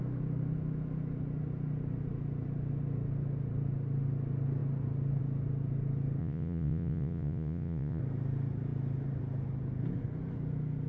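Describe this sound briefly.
Yamaha R3 parallel-twin engine through an unbaffled Akrapovic carbon slip-on exhaust, under way at steady revs.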